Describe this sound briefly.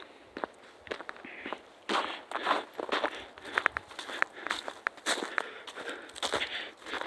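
Footsteps of a person walking over ground patched with snow and dry grass, uneven in rhythm.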